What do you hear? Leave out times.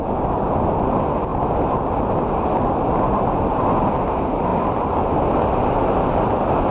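Steady wind rush over the onboard camera's microphone on the S800 model aircraft in flight, mixed with the hum of its electric motor and propeller.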